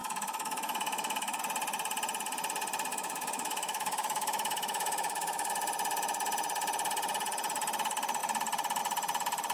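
Common rail injector test bench running a test on a Bosch common-rail injector: a fast, even mechanical ticking of the injector being pulsed, over a steady whining tone.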